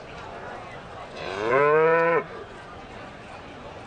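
A Limousin cow moos once, loudly: a single call of about a second that rises in pitch, then holds level and stops abruptly.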